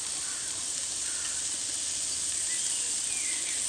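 Mushrooms and meat sizzling steadily as they fry in an aluminium box pan over a campfire, the sizzle dropping away at the very end.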